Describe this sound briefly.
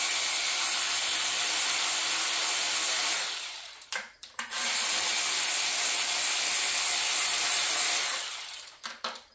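Power ratchet spinning out the bellhousing bolts that join a 904 automatic transmission to the engine.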